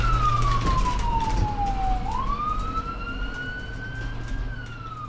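Ambulance siren in wail mode, one slow rise-and-fall tone. It falls for about two seconds, climbs back over about two more, then falls again as it fades out near the end, over a low steady hum.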